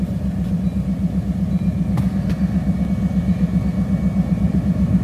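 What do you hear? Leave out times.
EMD GP30 and GP28 diesel locomotives working a freight train on approach: a low, pulsing engine rumble that grows steadily louder.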